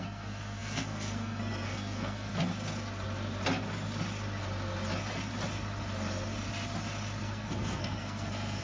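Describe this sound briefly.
Kobelco SK60-1 crawler excavator's diesel engine running steadily, its note stepping slightly up and down as the load changes.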